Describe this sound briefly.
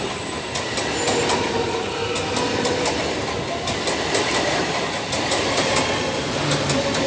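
A Bombardier-built three-phase EMU suburban train rolling past at close range: loud, steady wheel-and-rail noise with the coaches clicking over the rail joints.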